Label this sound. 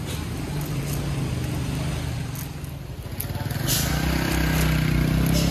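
vehicle engine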